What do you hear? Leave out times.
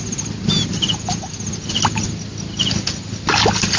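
Hands splashing and sloshing in shallow muddy water, with short wet splats and squelches of mud as they feel along the bottom for fish.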